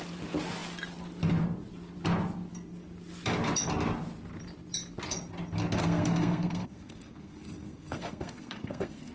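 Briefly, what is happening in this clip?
Hand demolition work.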